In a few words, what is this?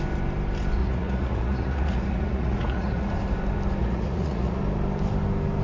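engine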